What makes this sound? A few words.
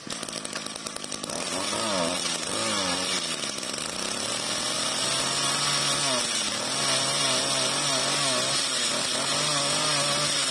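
brush cutter engine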